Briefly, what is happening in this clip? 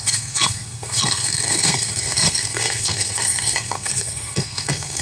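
A hand-held metal bar is jabbed again and again into crumbly dark rock and gravel, giving a run of sharp clinks and crunches.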